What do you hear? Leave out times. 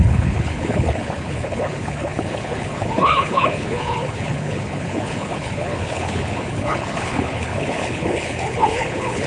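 Outdoor swimming pool ambience: a steady wash of water with light splashing from swimmers and faint distant voices.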